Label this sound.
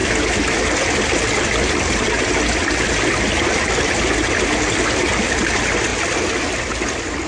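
running water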